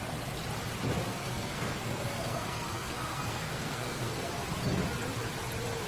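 Water streaming from a row of holes in a pipe and splashing into a live-shellfish tank: a steady, even splashing hiss.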